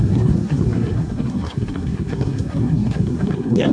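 Footfalls of a small group of people jogging together on a dirt road, many short soft thuds over a steady low rumble. The sound cuts off suddenly at the end.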